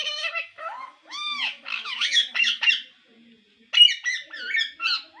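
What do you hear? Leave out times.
Pet ringneck parakeet chattering in a quick run of short, squeaky calls that slide up and down in pitch.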